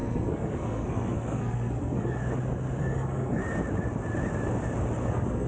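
Motorcycle engine running on the move, with wind rushing over the microphone.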